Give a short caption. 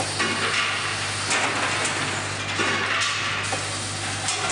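Automated cap-and-insert assembly machine running.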